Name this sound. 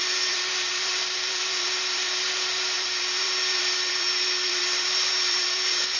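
shop vacuum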